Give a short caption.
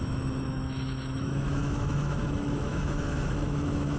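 RC model Glasair Sportsman's motor and propeller droning steadily in flight, picked up by the onboard camera with air rushing past the microphone.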